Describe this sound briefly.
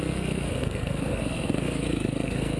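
KTM dirt bike engine running hard along a forest trail, the throttle rising and falling constantly as the rider works through the terrain, heard on board the bike.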